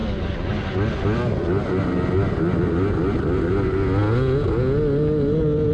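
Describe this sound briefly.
A racing lawnmower's engine runs hard under full throttle, heard from on board.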